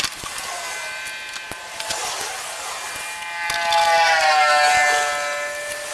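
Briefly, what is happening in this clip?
Screwdriver and hands working at a metal electrical junction box: scattered sharp clicks and knocks.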